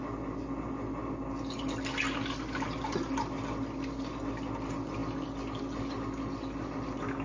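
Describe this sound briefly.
Home-canned beef stock poured from a jar into a glass measuring cup, a liquid trickle with a few light clinks of glass, over a steady low hum.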